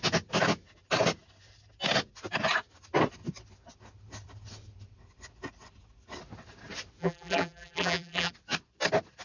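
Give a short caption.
Wooden mallet driving a chisel into a timber beam to cut a joint: two quick runs of rapid blows.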